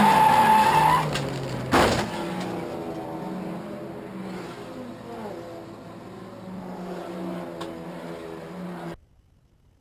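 Race car sliding off the track into the dirt, with tyres skidding, a loud thump right at the start and another about two seconds in. The engine then runs quietly at low revs, its pitch wandering up and down, until the sound cuts off suddenly near the end.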